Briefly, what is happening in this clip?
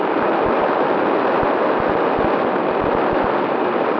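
Wind rushing and buffeting over an onboard camera's microphone on an E-flite Timber RC plane taking off and climbing, with its electric motor and propeller running underneath as a faint steady hum.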